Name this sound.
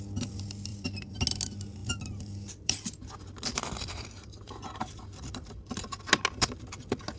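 knife and foam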